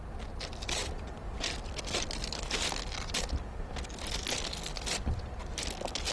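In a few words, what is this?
footsteps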